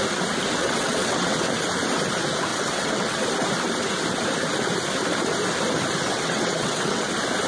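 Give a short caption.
Waterfall on a river.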